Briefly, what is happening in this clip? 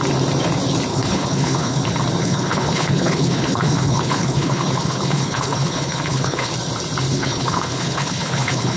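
Soft tofu stew (sundubu-jjigae) boiling in a stainless steel pot: a steady bubbling with many small pops.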